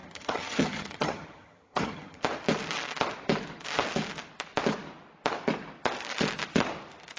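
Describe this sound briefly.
Consumer fireworks firing a rapid barrage, like a multi-shot cake.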